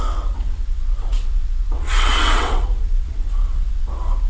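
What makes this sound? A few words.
breathing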